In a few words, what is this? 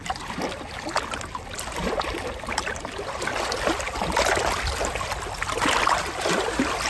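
lake waves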